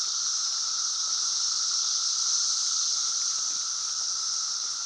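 Dense chorus of 17-year periodical cicadas in the roadside trees: a loud, steady drone made of a high hiss and a lower, even droning tone.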